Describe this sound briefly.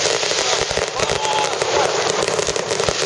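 Aerial fireworks shells bursting and crackling in rapid, dense succession, a constant run of sharp pops and crackles.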